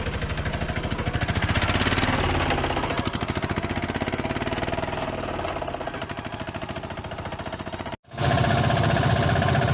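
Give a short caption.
Vehicle engine sounds laid over toy vehicles, in several segments with sudden cuts.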